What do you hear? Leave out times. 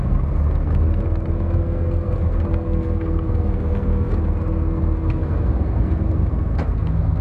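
GAZ-66 truck engine running under load at low speed as the truck crawls through a deep mud rut, its revs rising and falling a few times.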